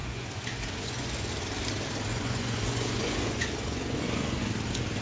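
Street traffic: a motor vehicle's engine running close by as a steady low rumble that grows a little louder about one and a half seconds in, with a few faint light ticks over it.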